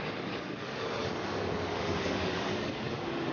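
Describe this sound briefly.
Airbus A330-300 twin-jet airliner on landing approach with gear down, passing low overhead.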